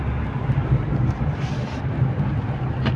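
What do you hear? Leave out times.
Road noise inside a moving car's cabin on a wet road in light rain: a steady low rumble of engine and tyres, with a few short knocks now and then.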